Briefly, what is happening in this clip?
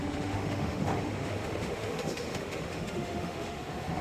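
Steady engine and road noise from inside a moving vehicle's cab, with tyres on a rain-wet road and a low hum underneath.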